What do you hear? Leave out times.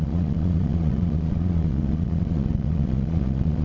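Beechcraft Bonanza's piston engine and propeller running steadily in cruise flight, heard inside the cabin as an even drone with a strong low hum.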